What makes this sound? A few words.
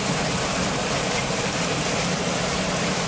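model train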